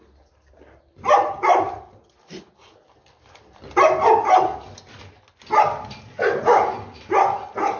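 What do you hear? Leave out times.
Boerboel dogs barking in repeated bouts of several barks, with short pauses between bouts.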